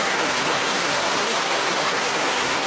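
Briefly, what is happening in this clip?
Low surf washing up a sandy beach: a steady, even rush of small waves.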